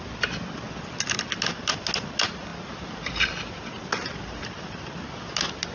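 Slime being pressed and squeezed by hand, giving faint, crisp clicks and pops from trapped air, most of them bunched together about one to two and a half seconds in, with a few more later.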